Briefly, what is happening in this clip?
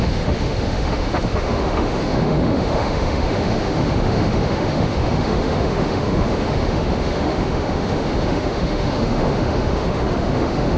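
Motorcycle riding in the rain: steady wind rush over the microphone, with the bike's engine and tyre noise on the wet road underneath.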